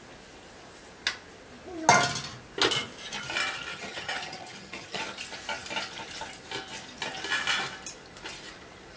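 Stainless steel bowls, pots and serving spoons clinking and clattering as food is dished out. It starts with a loud clank about two seconds in, goes on in irregular clinks for several seconds, and there are a few more clinks near the end.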